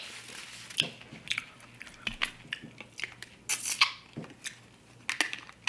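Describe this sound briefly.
Close-miked eating sounds: wet finger-licking, lip smacks and chewing of fried chicken wings.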